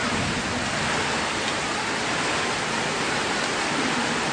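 Steady, loud rushing noise with no rhythm or change.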